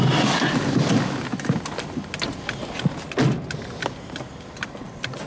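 Rustling inside a car, then scattered small clicks and one louder knock about three seconds in.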